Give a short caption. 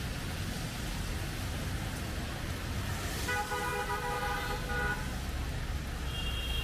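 Busy city road traffic.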